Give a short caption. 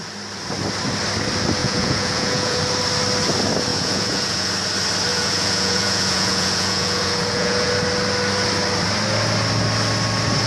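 Small motorboat under way at speed: engine hum with water rushing past the hull and wind buffeting the microphone.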